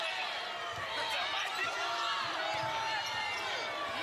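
Basketball game sound on court: a ball dribbling on the hardwood amid players' and crowd voices in the arena, at a steady level with no single loud event.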